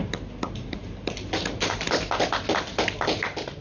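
A group of people clapping: a few scattered claps at first, then a full round of applause from about a second in.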